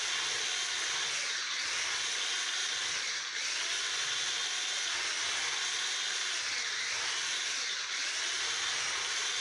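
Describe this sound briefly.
Electric hand mixer with wire whisk beaters running steadily at speed, whisking a batter in a plastic bowl.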